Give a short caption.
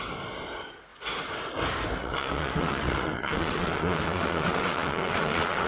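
A train passing on nearby tracks.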